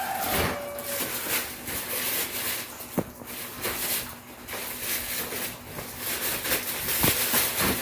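Parts of a hearse prop being handled and fitted together during assembly: irregular rustling and knocking, with one sharp click about three seconds in.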